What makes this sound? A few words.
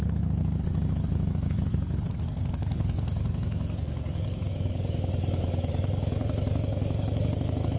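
motorcycle engine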